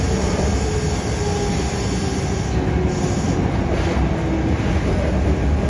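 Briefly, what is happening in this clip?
Electric commuter train heard from inside the car: a steady low rumble of the wheels on the rails, with a faint whine slowly falling in pitch as the train slows to enter a station.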